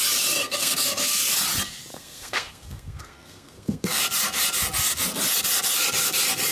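Hand-sanding a cherry-wood bed leg with a 220-grit sanding block: quick, even back-and-forth strokes, a few a second, lightly softening the rounded-over edges. The strokes pause about one and a half seconds in and start again with a light knock about three and a half seconds in.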